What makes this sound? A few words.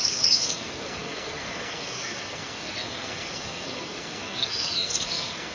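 songbird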